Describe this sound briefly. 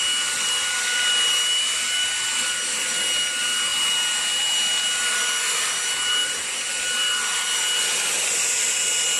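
Vax ONEPWR Blade 4 cordless stick vacuum motor running with a steady high whine.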